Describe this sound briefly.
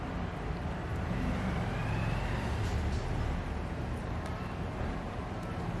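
Steady low rumble and hiss of background noise.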